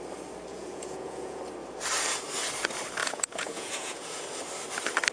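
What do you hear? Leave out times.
Road traffic.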